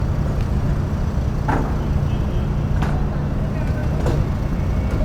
Taipei, Taiwan - Discharge
Discharge, Sony PCM D50